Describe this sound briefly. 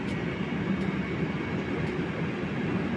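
LHB air-conditioned passenger coaches rolling past on the near track: a continuous, even rumble of wheels on rail.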